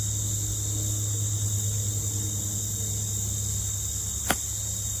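Steady chirring of crickets with a low hum beneath. About four and a half seconds in, one sharp click of a golf club striking the ball on a chip shot.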